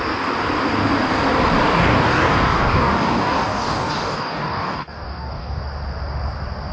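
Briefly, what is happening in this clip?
Traffic crossing the concrete road bridge overhead.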